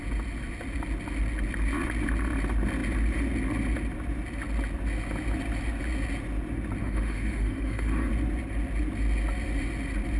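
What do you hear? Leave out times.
Wind buffeting the microphone of a camera mounted on a hang glider in flight: a steady low rumble of rushing air, with a few brief louder gusts.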